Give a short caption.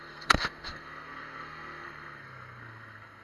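Kymco MXU 300 ATV engine running, its pitch dropping and climbing back up a few times as engine speed changes. A sharp double knock.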